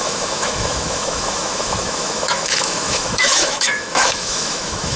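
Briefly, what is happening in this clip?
A metal ladle clinking and knocking against the side of a large aluminium cooking pot at irregular intervals.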